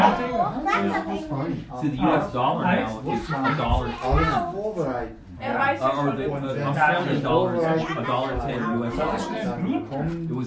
neoscenes: dinner at the cabin